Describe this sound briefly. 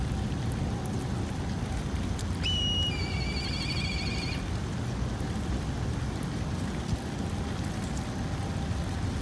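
A steady patter of light rain on wet gravel.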